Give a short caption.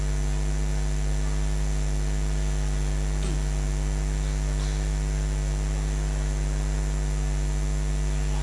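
Steady electrical mains hum with a ladder of overtones, unchanging throughout, with no voice over it.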